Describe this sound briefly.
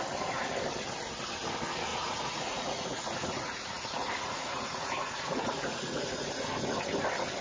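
Plasma torch of a Langmuir Crossfire CNC table cutting 18-gauge sheet steel: a steady, loud hissing rush of the arc and air.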